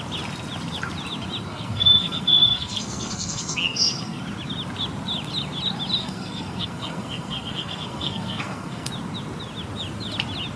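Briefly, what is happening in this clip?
Mallard ducklings peeping.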